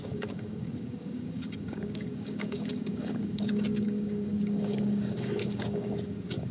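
Small clicks and scrapes of hands working the mounting hardware and rubber clamp of a spare axle shaft, over a steady low hum.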